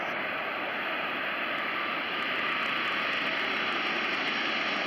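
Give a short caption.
Boeing 747 on low approach passing overhead with its landing gear down: the steady noise of its four jet engines.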